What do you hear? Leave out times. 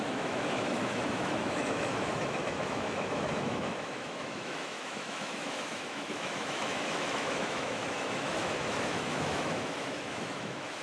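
Air horn of a Norfolk Southern freight train's lead diesel locomotive, an SD70M-2, sounding the close of the grade-crossing signal: a long blast, a short one.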